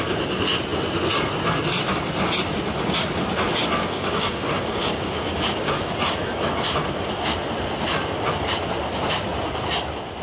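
Archive recording of a Gresley steam locomotive hauling an express train at speed: a steady rumbling roar with a sharp, regular clatter about twice a second.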